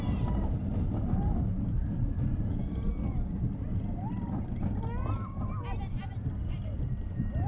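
Expedition Everest roller coaster train running along the track: a loud, steady rumble with wind on the microphone. Riders' voices rise and fall over it, most about four and a half to five and a half seconds in and again near the end.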